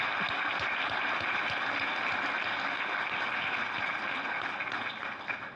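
Audience applauding: many hands clapping in an even patter that thins out and fades toward the end.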